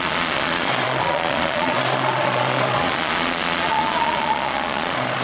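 A vehicle engine running steadily amid dense machine noise, its low hum stepping up and down between two pitches every second or two.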